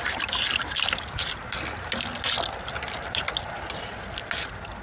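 A metal utensil stirring chopped vegetables in stock in a metal pot: faint liquid sloshing with light clicks of the utensil against the pot, about one a second.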